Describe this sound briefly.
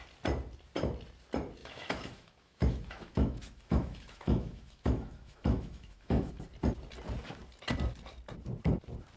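Repeated hand-tool blows breaking up an old floor, with clinking and breaking debris.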